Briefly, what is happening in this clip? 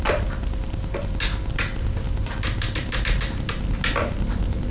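Light plastic clicks and taps as a new DJI Phantom 3 Standard drone and its packaging are handled.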